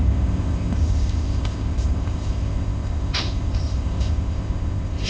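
Steady low electrical hum, like mains hum in the recording, with two faint brief hissing scratches about three and four and a half seconds in and a momentary dropout about half a second in.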